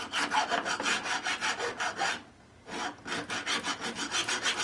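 Hand file rasping back and forth across the cut end of a small metal piece clamped in a filing jig, squaring the end. Quick short strokes in two runs with a brief pause about halfway.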